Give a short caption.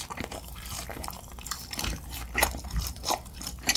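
Close-miked chewing of a large mouthful of grilled kirimochi (Japanese rice cake) dipped in cake syrup, with many small mouth clicks and smacks.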